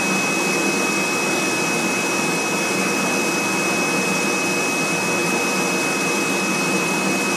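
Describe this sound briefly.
Vacuum blower of a flat-bed screen printing machine running with a steady hiss and high whine, with a few control-panel switch clicks.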